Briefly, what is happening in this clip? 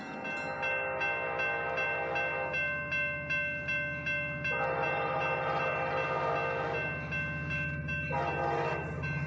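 Diesel locomotive horns giving a horn salute: five blasts, some long and some short.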